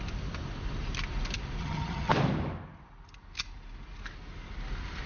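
Steady low rumble with a few light clicks, and one sharp bang about two seconds in that rings briefly off the hard walls of an indoor shooting range.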